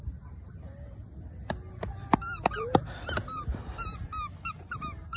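A quick run of short, high squeaks, about three a second, starting a couple of seconds in, after a few sharp clicks.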